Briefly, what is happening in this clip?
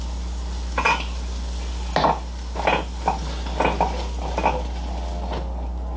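Cookware clatter: a metal pan lid and a spatula knocking against a frying pan.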